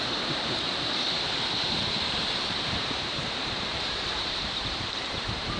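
Small waves washing onto the beach, mixed with wind on the microphone: a steady, even rush.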